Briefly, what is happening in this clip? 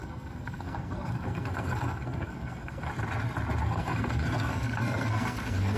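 Small front-wheel-drive hatchback's engine working hard up a steep, wet, rutted climb, growing steadily louder as the car comes closer, with tyre noise over broken wet road.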